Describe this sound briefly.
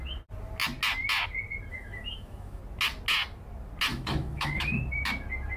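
White-rumped shama calling: short, sliding whistled notes broken by groups of sharp, dry clicks.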